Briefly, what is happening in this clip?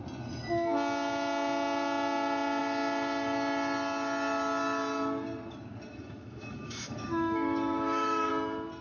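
Diesel locomotive's multi-chime air horn sounding long, long, short, long, the standard grade-crossing signal, as the train approaches.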